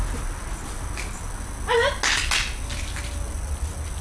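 A puppy gives one short, high yelp about halfway through. Right after it come two sharp clicks about a quarter second apart, the loudest sounds, over a steady low rumble.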